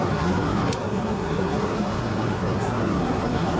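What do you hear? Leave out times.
Steady road and tyre noise heard from inside the cabin of a 2011 VW Tiguan cruising at highway speed.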